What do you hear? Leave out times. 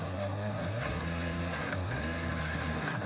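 Jeep Cherokee's engine revving in bursts while it drives through deep mud on a steep slope.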